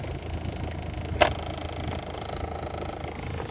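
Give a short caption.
Steady low hum of a car heard from inside the cabin.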